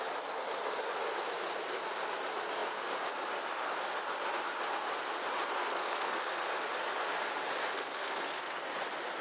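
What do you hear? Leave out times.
A large-scale garden model train running along its track: a steady rattle of many coach wheels on the rails.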